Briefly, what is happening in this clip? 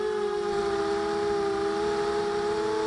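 FPV quadcopter's electric motors and propellers whining steadily, heard up close from the drone itself.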